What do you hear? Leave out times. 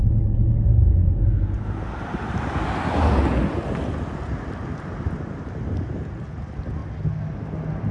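Road traffic: a low engine hum with vehicles passing one after another, about six swells of tyre and engine noise that build and fade.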